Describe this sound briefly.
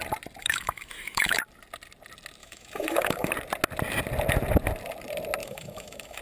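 Water heard through an underwater camera housing while snorkelling: muffled gurgling and sloshing.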